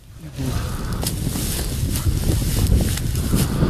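A sharp snip of hand pruning shears cutting a sweet cherry branch at the very start, then steady wind rumble on the microphone with a few faint clicks and rustles among the branches.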